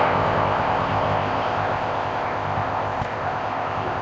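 Steady outdoor background noise with a low, steady hum underneath and no distinct events.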